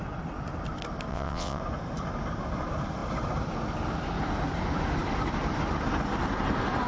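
Diesel locomotive and passenger coaches of an express train rolling past into the station, a steady rumble of engine and wheels on rail that grows louder, with a few sharp clicks about a second in.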